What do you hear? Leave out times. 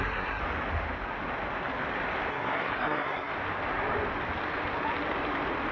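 Water spraying and splashing steadily over a water-play structure: a dense, even rush of water with faint voices in the background.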